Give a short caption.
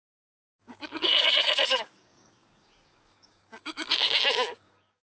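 Sheep bleating.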